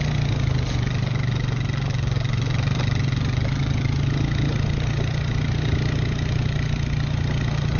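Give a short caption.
Four-wheeler (ATV) engine running steadily under load as it tows a dirt bike on a strap along a dirt trail.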